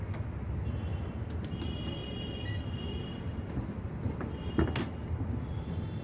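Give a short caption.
Steady low background rumble with a few sharp clicks and knocks from handling multimeter probes at an opened LED TV panel. Faint high tones come and go now and then.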